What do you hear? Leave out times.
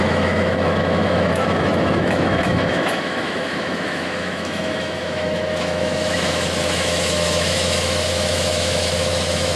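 AGCO White 145 tractor's diesel engine running steadily while pulling a 12-row corn planter through the field.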